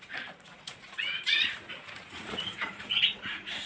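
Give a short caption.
Caged canaries, Gloster canaries among them, fluttering and hopping about their perches, giving irregular wing flaps and knocks with short chirps now and then. A faint steady low hum lies underneath.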